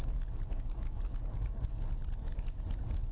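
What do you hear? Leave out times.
Inside the cabin of a BMW 325ti Compact driven on snow-covered lake ice: the steady low rumble of its 2.5-litre straight-six engine under way, mixed with tyre noise on the snow and ice.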